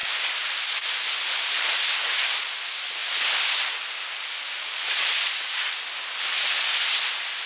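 Thin hiss of surf water washing around the feet, swelling and fading every second or two, heard with no low end at all.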